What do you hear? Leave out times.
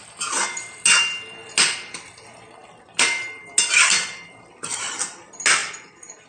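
Steel ladle knocking and scraping against a metal kadhai as a thick pea and aubergine curry is stirred to mix in the spices.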